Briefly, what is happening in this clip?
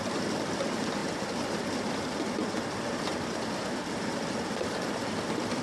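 Steady rain falling, a constant hiss with scattered sharp drop strikes.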